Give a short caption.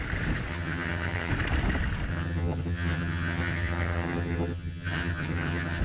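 Mountain bike ride heard from the rider's camera: wind rushing over the microphone and the bike rattling over rough trail, with a few sharper knocks from bumps.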